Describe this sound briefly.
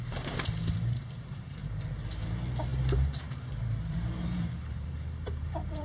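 Bantam chickens clucking now and then.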